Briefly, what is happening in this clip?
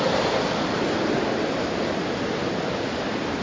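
Muddy floodwater rushing in a swollen creek, churning over boulders in a steady, loud torrent.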